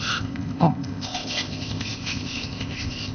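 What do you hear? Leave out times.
Plastic cling wrap crinkling in irregular bursts as it is peeled off a frozen block of butter, over a steady low hum.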